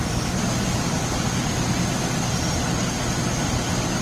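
Steady low mechanical hum of a machine running, even and unchanging.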